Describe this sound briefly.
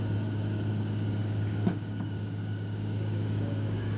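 Diesel engine of a JCB JS210LC tracked excavator idling steadily.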